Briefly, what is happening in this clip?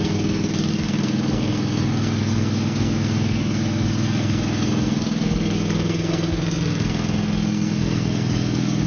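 Cub Cadet RZT-50 zero-turn mower's engine running steadily.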